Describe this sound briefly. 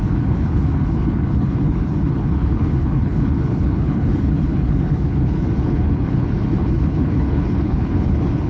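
Steady cabin noise of a Boeing 737-800 on final approach, with landing gear down and flaps at 30: airflow and the CFM56 engines give a deep, even noise with a few faint steady whining tones above it.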